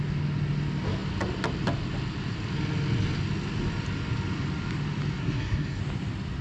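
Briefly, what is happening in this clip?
A motor running steadily with a low, even hum.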